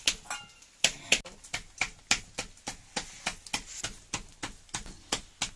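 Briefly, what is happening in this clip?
Roti dough being patted flat by hand on a wooden board.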